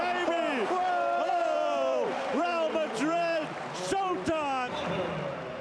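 A man's voice, the excited commentary of a basketball broadcast, with long drawn-out, swooping pitch, over arena noise. Two sharp knocks come about three and four seconds in.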